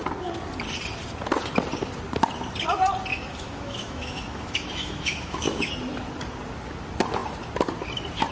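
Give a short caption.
Tennis balls struck by rackets and bouncing on a hard court during a doubles rally: repeated sharp, irregular hits, with voices between the shots.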